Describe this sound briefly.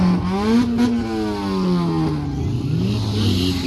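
Car engines revved hard again and again.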